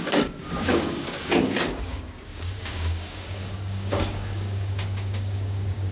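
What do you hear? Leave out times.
Kone traction elevator: knocks and clicks of the door and car being entered.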